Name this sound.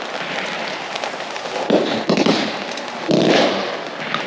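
firework battery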